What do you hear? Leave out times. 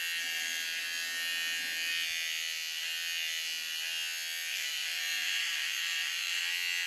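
Cordless electric beard trimmer buzzing steadily as it shaves beard hair on the chin and neck, its pitch wavering slightly.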